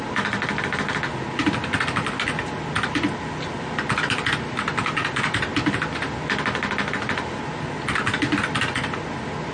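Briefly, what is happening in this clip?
Fast typing on a compact backlit computer keyboard, in about eight bursts of rapid key clicks with short pauses between them.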